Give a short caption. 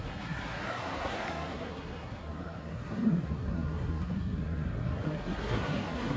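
Sea waves rushing past a sailing yacht with wind buffeting the microphone, over a low steady rumble.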